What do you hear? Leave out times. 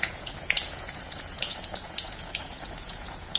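Batter-coated eggplant slice (beguni) deep-frying in hot oil in a small iron kadai.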